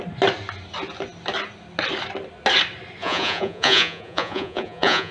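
A flat metal spatula scraping and stirring thick, thickening milk and custard apple pulp in a metal kadai. It goes in repeated strokes, with a few sharp clinks of metal on the pan, one just after the start and two near the end.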